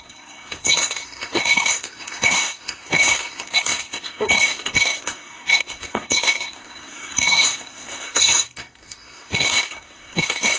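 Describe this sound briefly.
Glass marbles dropping off channel tracks into glass bowls full of marbles, clinking against the bowl and each other in quick, irregular strikes that ring briefly.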